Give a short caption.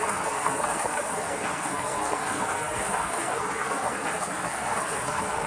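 Small rocky stream running steadily over two little cascades between boulders, an even rush of splashing water.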